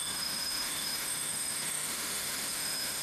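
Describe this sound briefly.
Turbine whine of an HAL Chetak (licence-built Alouette III) helicopter's Artouste turboshaft engine, running on the ground with the main rotor turning. Steady and loud, with high-pitched whine tones held over a rushing noise.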